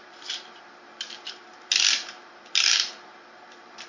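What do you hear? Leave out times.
Plastic clicking, rattling and ratcheting of Beyblade spinning tops and their ripcord launchers being handled and readied.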